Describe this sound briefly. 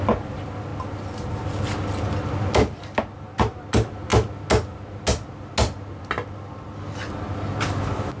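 Heavy Chinese cleaver chopping roast goose on a thick wooden chopping block.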